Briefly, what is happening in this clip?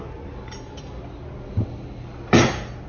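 Metal hand tools and air-rifle parts clinking and knocking against each other and the wooden table as the rifle is taken apart: scattered clicks and clanks.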